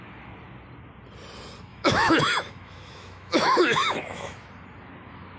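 A person coughing twice, about a second and a half apart, the second cough longer and trailing off.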